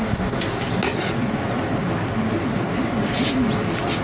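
Small birds chirping outdoors in short high bursts, twice, with a single sharp click about a second in over a steady low background.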